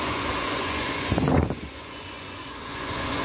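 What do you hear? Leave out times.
Handheld hair dryer blowing steadily, a rushing airflow with a faint motor hum.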